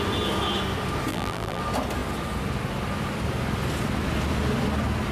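Steady low rumble of road traffic, with a single sharp click about one and a half seconds in.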